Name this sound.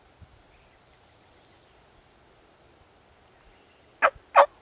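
turkey call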